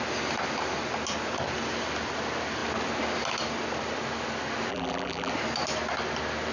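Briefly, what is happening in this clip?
Scattered light clicks and clinks of hand tools and small metal parts being handled during chainsaw reassembly, about nine sharp ticks at irregular spacing, over a steady low hum.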